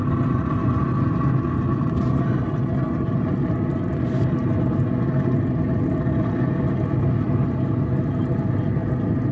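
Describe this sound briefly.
Traeger pellet smoker's fan running.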